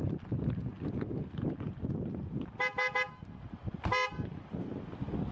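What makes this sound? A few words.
car horn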